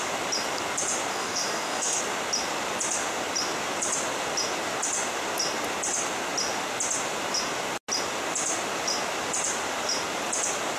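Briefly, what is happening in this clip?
Forest ambience.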